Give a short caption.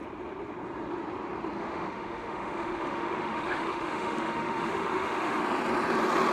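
Small wheels of a ride-on toy scooter rolling fast on asphalt.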